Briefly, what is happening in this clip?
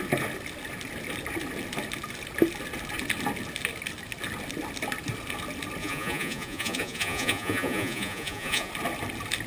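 Underwater ambience picked up by a camera in its housing: a steady hiss with scattered sharp clicks and crackles.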